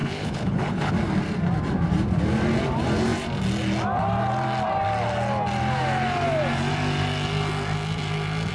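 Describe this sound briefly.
Lifted 4x4 pickup truck's engine revving hard as it is driven around a dirt pit, its pitch climbing and dropping again and again.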